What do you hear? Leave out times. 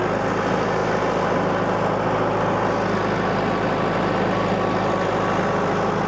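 John Deere 5520 tractor's diesel engine running as it pulls on a large oak log by a chain.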